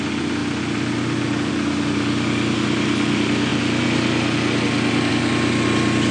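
Small miniature-railway locomotive's internal-combustion engine running steadily at an even pitch.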